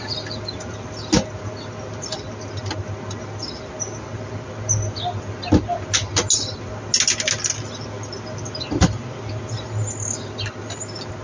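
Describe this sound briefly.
Hand tools working the wires at a metal electrical box: scattered sharp clicks of pliers on the wire and box.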